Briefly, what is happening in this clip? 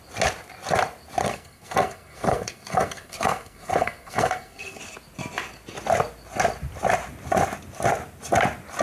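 Bottle gourd pieces coated in mustard oil and spices tossed in an aluminium pot.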